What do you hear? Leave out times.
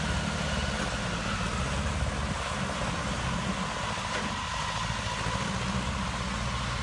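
Small farm tractor's engine running steadily while it tows a mini round baler through cut grass.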